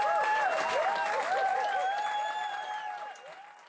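Audience applauding, with several held, wavering pitched tones over the clapping; the sound fades out near the end.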